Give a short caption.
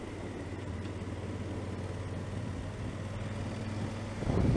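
Yamaha XT1200Z Super Ténéré's parallel-twin engine running on the open road, with wind rushing over the microphone.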